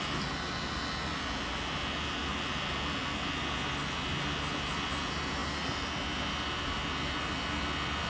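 Pen-style cartridge tattoo machine running with a steady electric hum as it drives red ink into the skin.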